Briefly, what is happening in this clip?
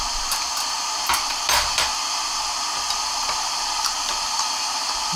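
Metal chopsticks clicking against a plate and bowl a few times.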